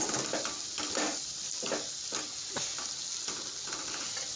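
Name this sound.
frying pan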